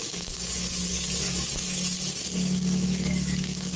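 Sliced red onions sizzling in hot oil in a stainless steel pot just after being added for sautéing, with a few clicks from a metal spoon. A steady low hum runs underneath.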